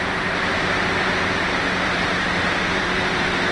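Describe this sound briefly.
Air rushing past the small onboard camera of an FPV glider in flight: a loud, steady hiss.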